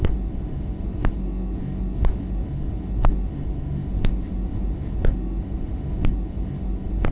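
Sharp clicks repeating evenly once a second, eight in all, over a faint steady hum and hiss.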